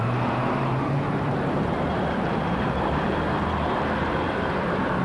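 Busy city street traffic, vehicle engines running steadily.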